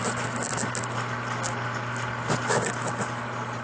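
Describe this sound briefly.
Steady low hum of running aquarium equipment such as an air pump, with irregular bursts of sharp clicks and rattles several times over.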